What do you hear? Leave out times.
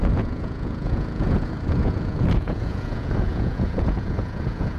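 Motorcycles riding along a road: engine running under heavy wind buffeting on the microphone, with irregular gusty thumps.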